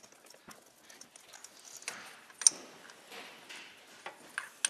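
Irregular clicks and light metallic knocks from a ratchet, socket and extension as a spark plug is unscrewed and pulled out of the engine, with one sharp click about two and a half seconds in.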